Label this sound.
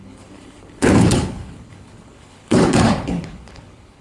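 stomping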